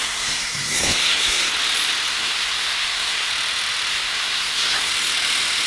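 Steady background hiss, with one sharp click just after the start and a short, fainter low knock about half a second in.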